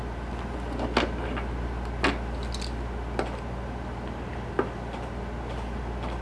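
Small sharp clicks and taps, about five spread over several seconds, as a small screwdriver and fingers force wire connector pins into a plastic EC5 connector housing, over a steady low hum.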